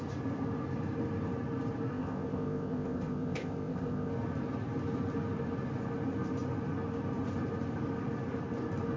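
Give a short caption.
A steady machine hum with a low drone and a few fixed tones.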